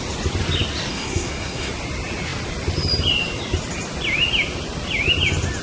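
Wild birds singing, with scattered short whistled phrases and two quick up-and-down warbled phrases late on, over a low steady outdoor rumble.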